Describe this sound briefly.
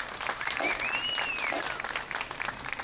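Audience applause thinning out.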